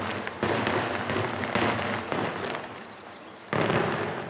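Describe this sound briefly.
Daytime fireworks display.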